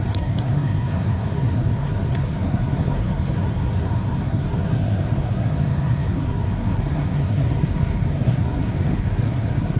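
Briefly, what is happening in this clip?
Steady low motor hum, unchanging throughout, with a few faint brief clicks.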